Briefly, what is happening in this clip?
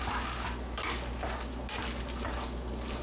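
Chewy jjolmyeon noodles being mixed by hand with chili sauce in a small pot: soft wet stirring with frequent irregular clicks and taps of the utensil against the pot.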